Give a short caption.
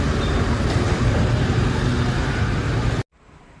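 Steady, loud rumble and hiss of outdoor road traffic.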